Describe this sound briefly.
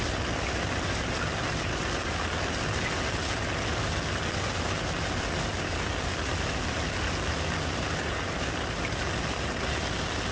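Steady heavy rain splashing into a puddle on the ground.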